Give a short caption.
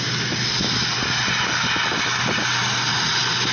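Combine harvester running steadily in the field: a constant engine drone with scattered clicks and crackles.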